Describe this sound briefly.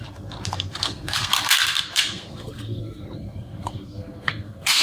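Plastic toy AK-47 being fired repeatedly.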